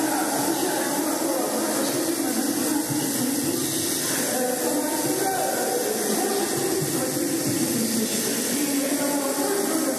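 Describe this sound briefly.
People talking over a steady mechanical hum, plausibly the vacuum pump of a milking machine running while the milking cluster is on a cow's udder.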